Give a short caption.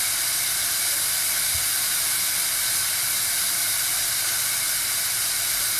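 Ground-beef burger patties sizzling steadily in a very hot cast iron pan on a gas burner turned up to high.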